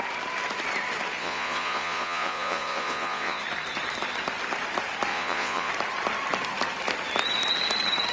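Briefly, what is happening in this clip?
Concert audience applauding steadily, with scattered cheering from the crowd.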